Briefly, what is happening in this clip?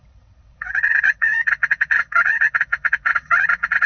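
Hand-worked turkey call imitating a hen.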